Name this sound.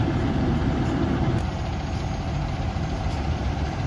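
fire truck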